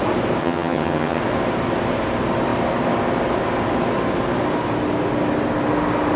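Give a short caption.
Steady drone of a Pullmax 440-ton CNC hydraulic press brake running, its hydraulic system under power.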